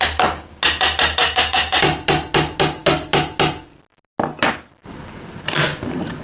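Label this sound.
clicks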